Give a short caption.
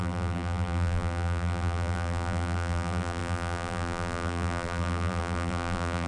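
Komatsu crawler bulldozer's diesel engine running hard as the dozer pushes dirt, a loud steady drone whose pitch dips and climbs again a few times as the load changes.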